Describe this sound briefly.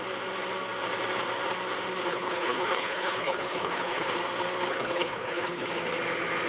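Countertop blender running steadily on its blend setting, its motor whirring as it purees frozen strawberries, cottage cheese and milk into a thick shake.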